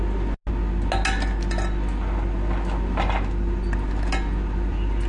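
Scattered light clinks and taps against a stainless steel mixer-grinder jar as ingredients such as cashews are dropped into it, the sharpest about a second in and a cluster near the end, over a steady low hum.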